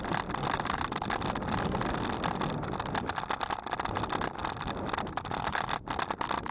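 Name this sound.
wind noise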